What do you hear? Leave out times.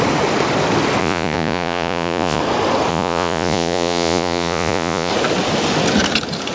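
Ocean surf washing against shoreline rocks, a steady loud rush of water, with a few faint clicks.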